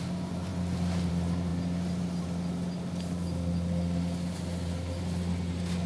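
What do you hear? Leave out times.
An engine running steadily at a constant speed, giving an even low hum.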